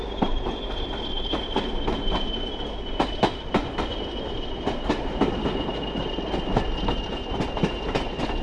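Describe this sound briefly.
Heritage railway train running on jointed track: a steady rumble with rapid, irregular clicks of wheels over the rail joints, and a thin high whine that slowly falls in pitch.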